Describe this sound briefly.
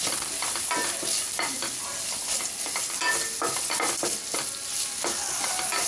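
A spoon stirring a sizzling seasoning of spices and urad dal frying in a pan. Irregular scrapes and taps of the spoon on the pan come over a steady frying hiss.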